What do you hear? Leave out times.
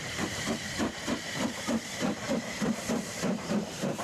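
SR Q class 0-6-0 steam locomotive working a train.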